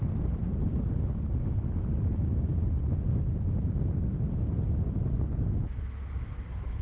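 Wind buffeting the microphone, a heavy, irregular low rumble. About six seconds in it cuts abruptly to a lighter, steady rushing hiss.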